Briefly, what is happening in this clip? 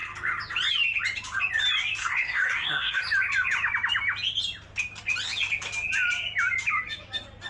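White-rumped shama singing: a long, varied run of whistled and harsh chattering phrases.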